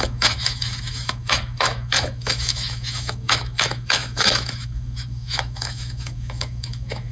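Tarot cards handled and shuffled, a string of short light clicks and snaps for about five seconds, after which only a low steady hum remains.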